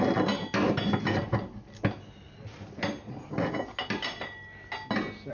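Steel pry bar knocking and clinking against the front suspension arm and a jack saddle: a run of sharp metallic knocks with a brief ring, busiest in the first half.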